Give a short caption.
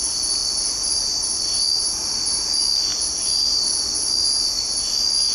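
Night chorus of insects in tropical forest: steady, high-pitched trilling.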